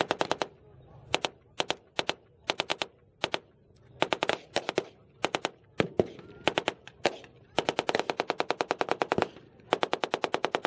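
Machine guns firing blanks in short and long rapid bursts, about ten shots a second, with single rifle shots in between; the longest burst comes about seven and a half seconds in.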